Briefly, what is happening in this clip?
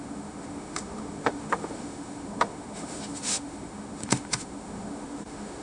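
About a dozen light, sharp clicks and taps at uneven intervals, like small hard objects being handled, over a faint steady low hum.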